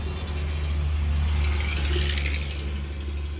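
Low motor-vehicle rumble that swells to a peak about halfway through and then eases off, with a brief hiss near the peak.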